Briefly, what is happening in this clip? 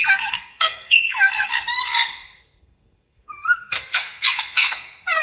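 Talking pet parrot calling.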